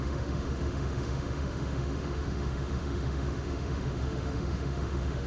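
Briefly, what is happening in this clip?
2007 New Flyer D35LFR transit bus heard from inside the cabin: its Cummins ISL straight-six diesel running with a steady low drone, the pitch holding level.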